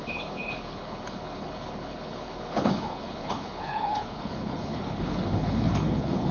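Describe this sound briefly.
Inside a Class 483 electric train, former London Underground 1938 tube stock: a steady rumble while it stands.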